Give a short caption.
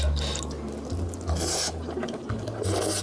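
Close-miked slurping and chewing of spicy fried rice noodles.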